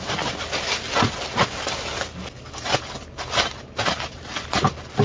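Clear plastic polybag crinkling and rustling as a t-shirt is pulled out of it by hand, with irregular sharp crackles.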